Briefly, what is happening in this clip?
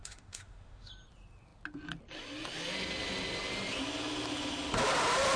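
Light clicks and clinks as a bimetal hole saw is fitted to a cordless drill.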